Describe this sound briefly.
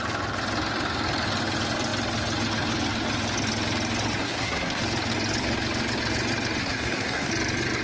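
Massey Ferguson 7250 DI tractor's diesel engine running steadily, powering a chickpea thresher.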